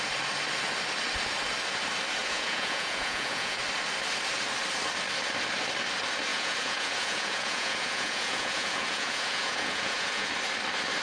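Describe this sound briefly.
Oxy-propylene cutting torch hissing steadily as it cuts through 3/4-inch steel plate.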